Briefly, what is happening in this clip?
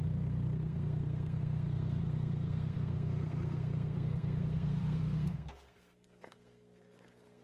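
Yamaha Tracer sport-touring motorcycle engine running at low revs.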